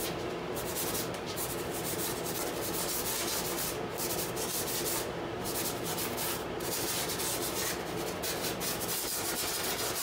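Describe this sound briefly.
Paintbrush scrubbing paint onto a stretched canvas.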